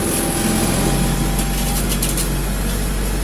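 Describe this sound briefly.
Ikarus 405 city bus's diesel engine running, heard from inside the passenger cabin.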